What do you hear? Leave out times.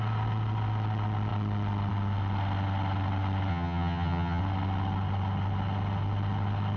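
Suzuki Bandit 1200's inline-four engine running at a steady cruise, recorded on board the motorcycle.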